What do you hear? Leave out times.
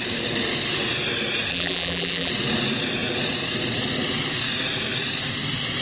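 Multi-rotor camera drone's propellers whining steadily, several tones wavering up and down in pitch together, over a rushing noise.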